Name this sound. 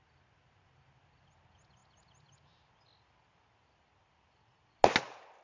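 pistol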